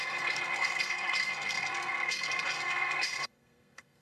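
Oil-change pump running with a steady hum and a dense rattle, sputtering as it draws the last used oil out of the bottom of the Perkins 4-236 diesel's oil pan. It stops abruptly about three and a half seconds in.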